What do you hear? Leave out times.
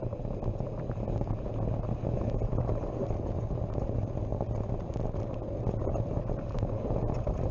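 Wind and trail rumble on the camera of a mountain bike ridden along a dirt singletrack: a steady low rumble.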